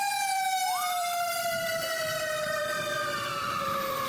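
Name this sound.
fire truck siren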